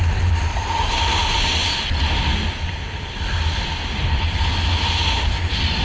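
Wind rushing over the camera microphone during flight under an open parachute canopy: a steady low rumble with hiss, stronger about half a second in and easing slightly about two and a half seconds in.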